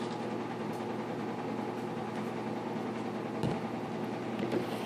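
Steady hum of a running kitchen appliance, with one sharp knock a little past halfway as a plastic baby bottle is set down on the countertop, and a few light taps near the end.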